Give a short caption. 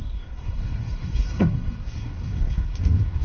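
A few separate metallic clinks and knocks of hand tools against brake parts, some with a short ring, over a steady low rumble.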